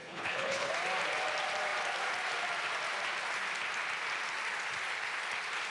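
Studio audience applauding, swelling in about half a second in and then holding steady.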